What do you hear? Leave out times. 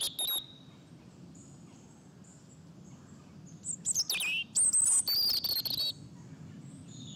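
European robin singing.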